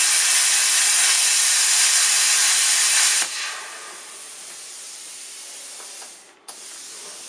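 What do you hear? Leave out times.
Air plasma cutter cutting letters out of sheet metal: a loud steady hiss from the torch.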